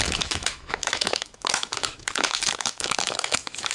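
Shiny foil wrapper crinkling and crackling as hands handle and unwrap it, in several bursts with short pauses.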